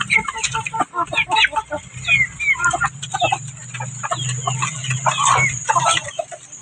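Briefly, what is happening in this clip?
Basilan native chickens clucking and calling while pecking feed from a wooden trough, beaks tapping the wood in quick irregular clicks.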